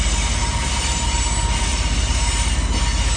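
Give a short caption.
Heathrow Connect Class 360 electric multiple unit running slowly into the platform over a steady low rumble.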